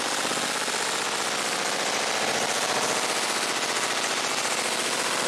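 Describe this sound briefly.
Fiber laser engraving the steel head of a sledge hammer: a steady, rapid crackling buzz as the pulsed beam ablates the metal.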